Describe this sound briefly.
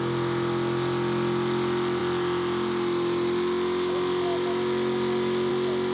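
Mega mud truck's engine held wide open at high, steady revs as the tractor tires churn through the bog.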